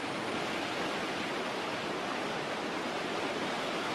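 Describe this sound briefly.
Steady rushing of flowing water, an even, unchanging noise with no rise or fall.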